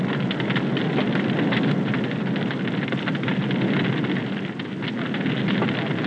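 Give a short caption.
Large room fire of burning polyurethane-foam furniture, out of control: a dense, steady rush with crackling throughout.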